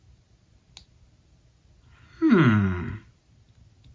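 A man's short wordless vocal sound, falling steeply in pitch, a little past halfway. Around it is low room quiet, with one faint click about a second in.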